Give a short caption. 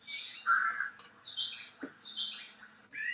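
Recorded farmyard animal sounds from a model-railway sound chip: hens squawking and a horse whinnying in short repeated calls.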